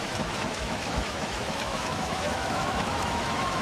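Steady noise of poolside spectators cheering during a freestyle race, mixed with the splashing of swimmers.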